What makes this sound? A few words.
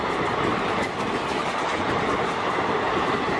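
passenger train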